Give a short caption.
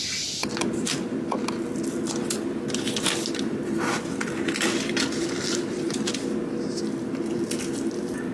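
Typing on a computer keyboard: irregular key clicks over a steady low hum.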